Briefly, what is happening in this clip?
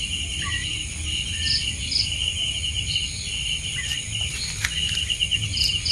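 Night insects trilling.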